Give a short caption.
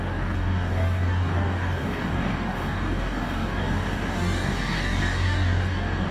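Railway station platform ambience under a train shed: a steady low hum and rumble from trains standing at the platforms, mixed with general noise.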